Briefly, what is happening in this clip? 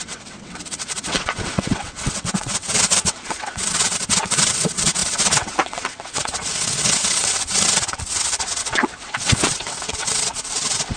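Paintbrush and paint roller spreading acrylic primer over wood panels: uneven runs of rubbing strokes, broken by a few sharp knocks.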